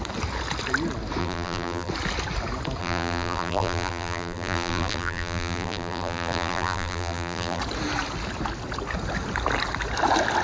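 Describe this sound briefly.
Water sloshing and splashing as men wade through waist-deep water hauling a fishing net.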